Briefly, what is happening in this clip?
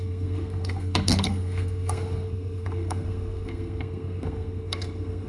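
Light, scattered clicks and taps of small plastic Lego pieces being handled.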